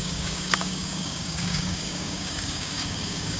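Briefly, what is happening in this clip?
Night insects chirring steadily in a high, continuous drone, over a low hum.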